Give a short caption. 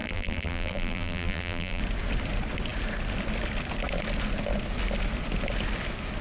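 Mountain bike riding fast down a dirt track: tyres rolling over loose earth and bumps, with many sharp clicks and rattles from the bike, and wind rumbling on the microphone.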